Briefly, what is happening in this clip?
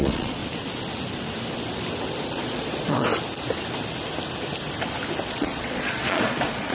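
Steady rain falling.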